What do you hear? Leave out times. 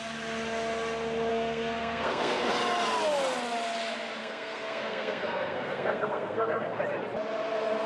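2017 Red Bull RB13 Formula 1 car's Renault 1.6-litre turbocharged V6 hybrid engine at racing speed.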